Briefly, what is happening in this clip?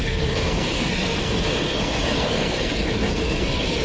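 Freight train cars rolling past close by: steady, loud rumble of steel wheels on the rails, with short faint squeals now and then.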